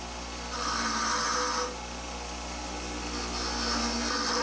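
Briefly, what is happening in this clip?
Bench grinder running with a diamond dresser being moved across the face of the spinning grinding wheel: a steady motor hum under a gritty scraping that swells and fades as the diamond cuts, truing the wheel face flat and parallel.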